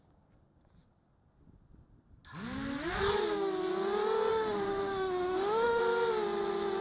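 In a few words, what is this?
quadcopter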